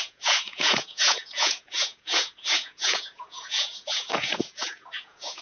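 A kitten's claws scratching a sisal-rope scratching post in quick, even strokes, about three a second, with a few sharper knocks about four and a half seconds in.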